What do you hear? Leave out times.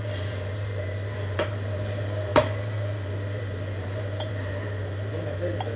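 Steady low machine hum behind a café counter.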